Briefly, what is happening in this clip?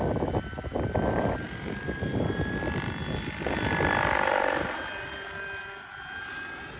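Radio-controlled 1:6 scale Bo 105 model helicopter in flight.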